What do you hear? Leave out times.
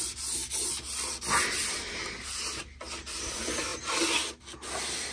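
Folded cloth rag rubbed back and forth over the wooden case of an amplifier, wiping on varnish.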